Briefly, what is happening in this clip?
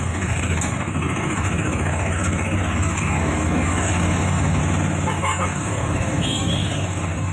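Loud ride noise inside a moving passenger vehicle.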